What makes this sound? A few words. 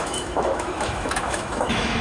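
ticket gate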